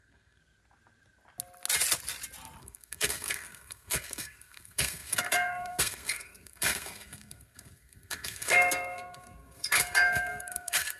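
A metal tool striking and scraping through the coals and stones of a campfire ring as the fire is being doused. It starts about one and a half seconds in with a string of irregular clanks, many of them ringing briefly.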